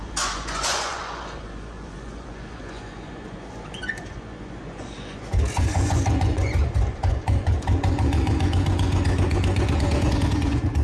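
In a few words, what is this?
motorcycle engine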